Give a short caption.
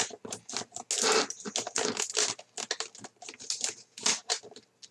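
Standard household scissors cutting through rigid sealed plastic clamshell packaging: an irregular run of sharp snips and cracks as the hard plastic gives way.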